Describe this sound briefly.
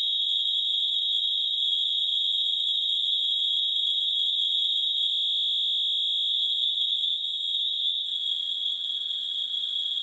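Wheelock MT-24-LSM fire alarm horn sounding its default electromechanical continuous tone.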